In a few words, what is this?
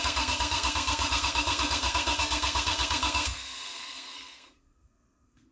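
car engine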